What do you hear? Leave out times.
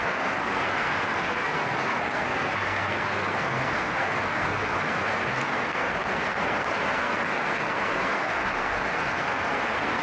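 Large concert-hall audience applauding in a steady, unbroken ovation.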